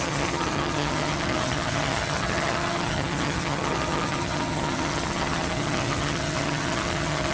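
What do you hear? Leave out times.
Audi R8 LMS race car's V10 engine heard loud from inside the cockpit at full throttle.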